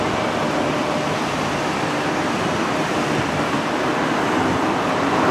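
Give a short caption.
Diesel engines of John Deere tracked excavators running steadily as they dig, heard from afar as a continuous mechanical hum that rises and falls in level.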